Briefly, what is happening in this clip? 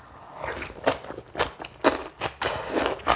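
Close-miked eating sounds of a person chewing and crunching through noodle soup and kimchi, with many small wet clicks.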